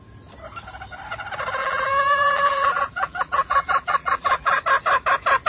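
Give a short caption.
Male green junglefowl decoy rooster calling in two bouts.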